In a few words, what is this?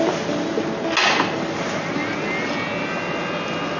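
inverter drive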